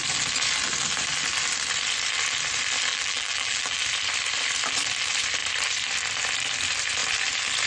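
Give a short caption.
Cauliflower florets frying in hot oil in a kadhai: a steady, dense sizzle and crackle.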